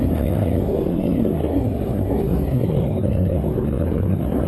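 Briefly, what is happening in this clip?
Wind rushing over the microphone of a camera carried by a paraglider in flight: a loud, steady, low rushing noise of airflow.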